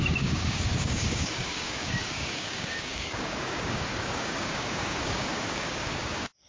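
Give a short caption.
Wind buffeting the microphone in irregular gusts over a steady rushing noise.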